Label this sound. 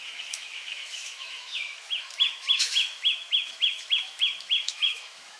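bird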